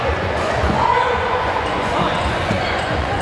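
Taekwondo sparring in an echoing gym: irregular dull thuds of feet and kicks on the wooden floor and padded chest protectors, under the talk and calls of many voices around the hall.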